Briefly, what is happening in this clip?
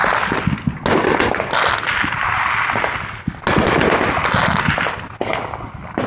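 Fireworks going off: dense volleys of crackling pops and bangs, broken by a few brief pauses.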